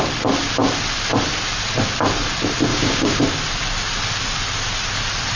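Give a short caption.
Onions sizzling in butter in a pan, a steady frying hiss.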